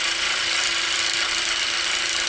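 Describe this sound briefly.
Milling machine spindle driving a carbide-insert face mill across an aluminium block at a light feed: a steady cutting whir with a constant hum and a high whine, slowly getting a little louder.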